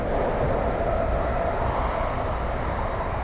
Songshan-Xindian Line, Taipei City - In the subway